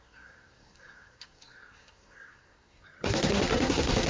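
A burst of fully automatic fire from an AR-10 rifle: a loud, rapid, unbroken string of shots that starts suddenly about three seconds in. Before the burst, a bird calls several times at an even pace.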